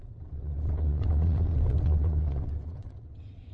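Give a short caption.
Lifted Jeep on 40-inch mud-terrain tyres crawling a rocky dirt trail, its engine running with a steady low drone.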